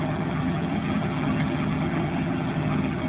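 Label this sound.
combine harvester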